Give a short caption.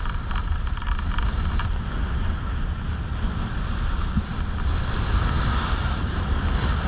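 Wind buffeting the microphone of a body-worn camera on a moving skier, a steady low rumble, over the hiss of skis sliding on packed snow.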